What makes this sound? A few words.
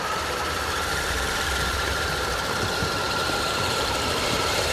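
RC truck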